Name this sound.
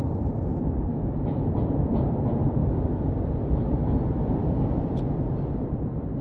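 traffic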